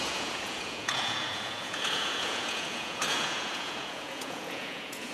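Irregular rustling and scraping noises that start up in several sudden surges, with faint clicks and creaks and no clear pitch.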